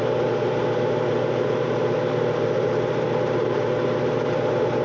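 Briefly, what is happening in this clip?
Metal lathe running with its spindle turning at a steady speed, not cutting: an even motor and gearbox hum with several steady whining tones.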